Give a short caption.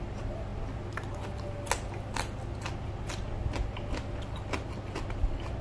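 A person chewing a mouthful of rice and greens eaten by hand, with irregular short sharp clicks of the mouth and lips.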